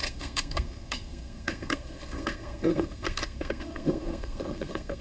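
Scattered light clicks and taps at irregular spacing from a small screwdriver and a wire end working a switch's brass terminal screw, as a wire is fastened into the terminal of a switch board.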